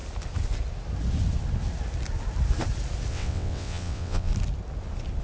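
Low, steady wind rumble on the microphone with faint scattered rustles and ticks, and one sharp click about four seconds in.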